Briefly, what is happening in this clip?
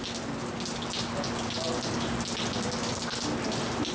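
Steady rain pattering and dripping onto a pool and wet patio tiles, a dense run of small drops. Short pitched plinks come now and then, over a low steady hum.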